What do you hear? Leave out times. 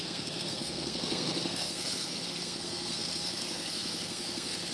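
Band sawmill running and sawing a small mahogany log into boards.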